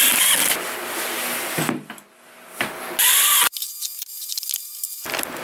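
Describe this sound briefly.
Hands handling a wooden router-lift box: scraping and light knocks of wood being moved and set down, in a few short pieces with near silence between.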